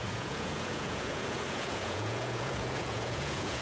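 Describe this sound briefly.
An off-road 4x4's engine revving under load while its tyres churn through icy slush and water.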